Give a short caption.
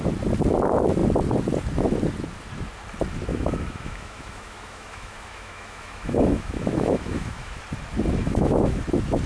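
Wind buffeting the microphone in irregular low rumbling gusts, with quieter lulls between them.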